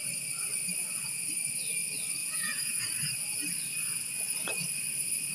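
Handful of peanuts frying in coconut oil in a kadai, with faint scattered crackles and pops and a sharp tick about four and a half seconds in, over a steady high-pitched hiss. The cracking of the peanuts is the sign that they are fully roasted.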